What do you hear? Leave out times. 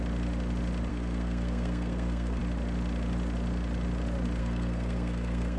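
A steady low hum with several constant low tones over an even hiss, unchanging throughout.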